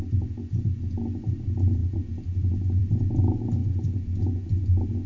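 Computer keyboard typing: a fast, continuous run of muffled keystrokes.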